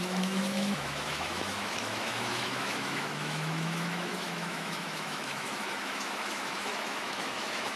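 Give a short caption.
Steady rain falling onto puddles and a flooded concrete path, a continuous hiss of drops splashing into standing water.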